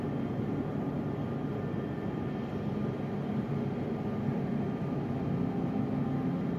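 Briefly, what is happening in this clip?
A steady droning hum with several faint held tones, changing little.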